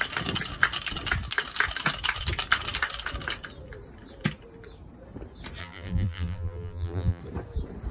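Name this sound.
cocktail shaker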